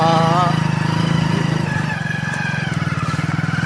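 Motorcycle engine running steadily while riding along, a low, even throb of firing pulses.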